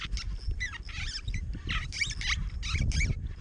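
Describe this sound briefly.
Spinning reel being cranked, its gears and bail whirring and clicking in quick runs with brief pauses, over a low rumble of wind on the microphone.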